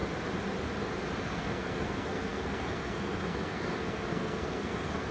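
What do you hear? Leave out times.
Premier car wash dryer blowers and tunnel equipment running steadily and loudly, an even fan noise with a low hum.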